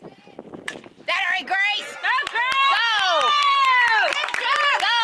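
A softball bat strikes the ball once, about half a second in. Spectators then break into loud, overlapping yells and cheers with some clapping, cheering a base hit.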